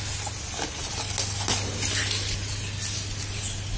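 Mint leaves rustling and stems snapping as sprigs are picked by hand, with two sharp clicks about one and a half seconds in, over a steady low hum.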